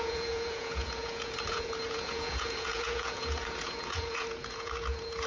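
Plastic 3x3 Rubik's cube being turned by hand: irregular quick clicks and clacks of its layers twisting, over a faint steady hum.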